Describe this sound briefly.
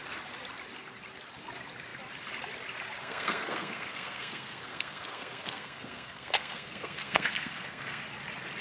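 Small sea waves lapping and washing among shoreline rocks, with water trickling, swelling louder a few times, and a few sharp clicks.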